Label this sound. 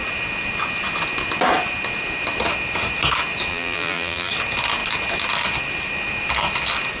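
dauber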